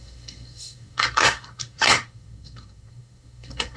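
A few light clicks and taps from hands working on a diamond painting canvas, four close together about a second in and two fainter ones near the end.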